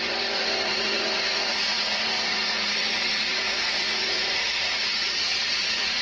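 Cessna Grand Caravan's single turboprop engine running steadily on the ground: a constant high whine over a steady propeller drone.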